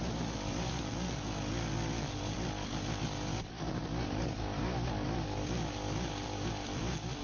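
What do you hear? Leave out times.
Honda UMK425 four-stroke brushcutter running at high speed, its nylon line head cutting through thick long grass and weeds.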